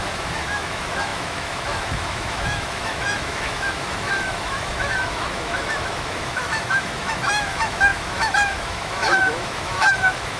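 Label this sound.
goose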